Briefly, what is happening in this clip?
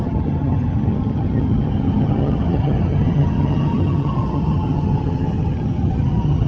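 Milan Metro Leonardo electric train pulling into the station: a steady rumble of wheels and running gear that grows gradually louder.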